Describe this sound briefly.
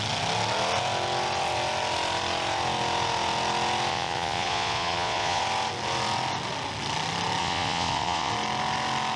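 Several full-size demolition derby cars' engines revving hard and unevenly, their pitch climbing and falling over and over as the cars back up and charge. Sudden crunching hits of metal on metal come as the cars ram each other, several close together early on and more later.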